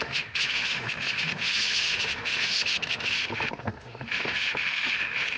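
Gusty wind noise on the microphone, with faint, distant voices of players calling out about three and a half seconds in.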